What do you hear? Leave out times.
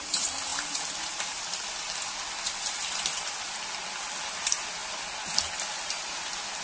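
Potato sticks deep-frying in hot oil in a steel kadai, the first of two fryings for French fries: a steady sizzle with scattered crackles and pops.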